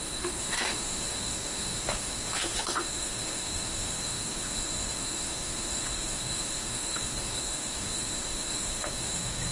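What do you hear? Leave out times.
A steady high-pitched whine, with a few sharp clicks and a stretch of clatter from small hand tools working on wiring.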